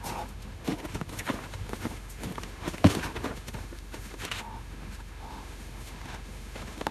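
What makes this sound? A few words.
footsteps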